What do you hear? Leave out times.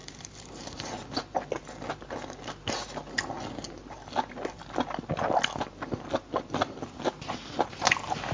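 Close-miked eating sounds: a person biting and chewing a glazed, sausage-like piece of braised meat.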